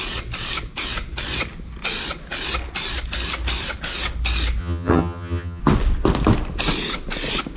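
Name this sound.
spray can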